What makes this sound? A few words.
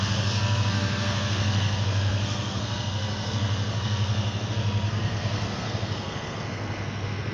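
diesel locomotive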